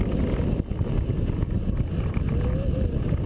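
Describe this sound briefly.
Wind rushing over a camera microphone mounted on a hang glider in flight: a loud, steady low rumble of airflow buffeting the mic.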